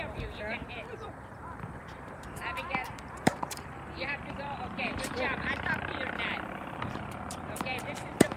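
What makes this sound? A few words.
tennis racket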